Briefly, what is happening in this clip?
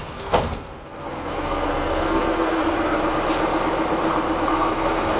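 Moscow metro 81-717/714 car.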